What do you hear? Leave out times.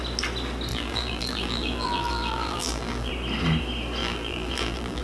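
Someone eating Cocoa Pebbles: a plastic spoon clicking and scraping against a plastic bowl between bites of crunchy cereal being chewed.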